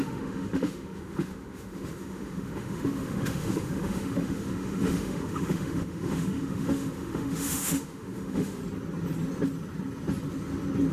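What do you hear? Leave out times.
Train running at speed, heard from aboard.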